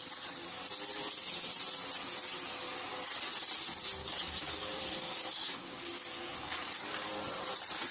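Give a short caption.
A few faint taps.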